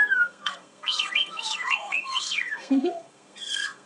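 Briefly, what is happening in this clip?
Australian magpie and cockatiel singing together: a short whistled phrase with pitch glides, repeated over and over, mixed with quick runs of rapid clicking notes.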